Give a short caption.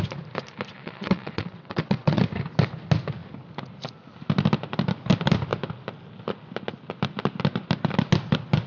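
Fireworks display: a rapid barrage of bangs.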